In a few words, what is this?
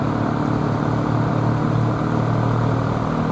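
engine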